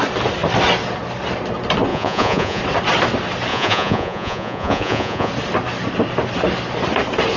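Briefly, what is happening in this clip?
Large sheets of paper being handled and shuffled: irregular rustling and crackling.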